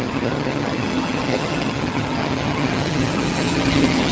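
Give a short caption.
A train moving in a station.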